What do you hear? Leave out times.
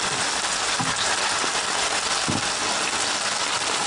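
Sea bass fillets frying skin-side down in hot oil in a non-stick frying pan, with potato cakes and spring onions. It makes a steady sizzle with fine crackling spatters as the salted skin crisps.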